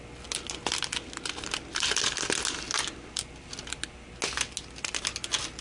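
Small plastic zip-lock bags of diamond-painting drills crinkling as they are handled: irregular sharp crackles, densest in a flurry about one and a half to two and a half seconds in.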